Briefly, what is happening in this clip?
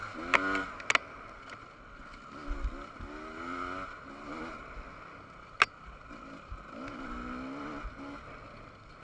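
KTM 300 two-stroke dirt bike engine revving up and dropping back over and over as it rides a rough trail.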